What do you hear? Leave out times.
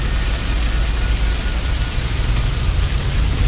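Steady, quiet rain-like hiss with a low rumble underneath: an ambient background bed of rain and a dark drone.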